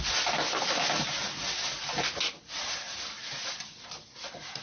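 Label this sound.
plastic bag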